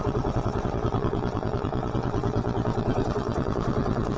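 1993 Suzuki DR650's single-cylinder four-stroke engine idling, an even thumping of about eight beats a second.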